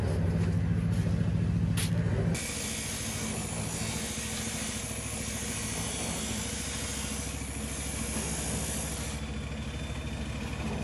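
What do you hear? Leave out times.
Small concrete mixer running, its motor humming steadily as the drum turns a batch of sand and cement, with scattered short knocks and scrapes over the hum.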